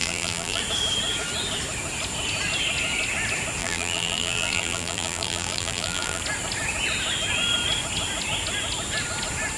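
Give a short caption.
Birds calling and chirping continuously.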